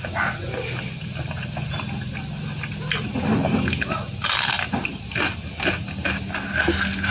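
Eating sounds: one crunchy bite into a raw green chilli just after halfway, followed by chewing with many small clicks.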